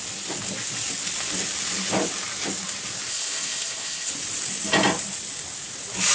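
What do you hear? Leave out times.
Vegetables frying in oil in an aluminium kadai. A few light spoon taps come first.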